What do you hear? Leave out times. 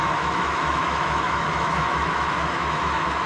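Metal lathe running while a large twist drill cuts through a steel bush; the drill cuts on one side only because it was sharpened off-centre.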